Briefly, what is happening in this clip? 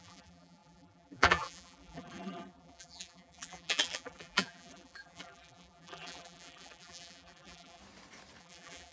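Small metal parts and tools of an Abu Garcia Ambassadeur 1500C baitcasting reel clicking and clinking against each other and a hard work surface during hand maintenance, in irregular sharp knocks with short gaps.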